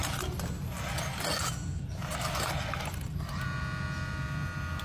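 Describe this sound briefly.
Small electric motor and gears of a toy wheel loader whirring as it drives and pushes dirt, with clicks and scrapes of stones and soil.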